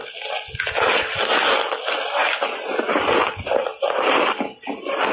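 Close-miked biting and crunching of refrozen ice chunks coated in matcha tea and milk powder: a big bite, then irregular crisp crunches as the ice is chewed, easing briefly near the end.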